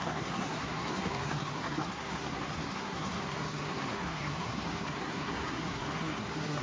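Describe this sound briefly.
Reversible concrete drum mixer running steadily, its engine droning at a constant pitch.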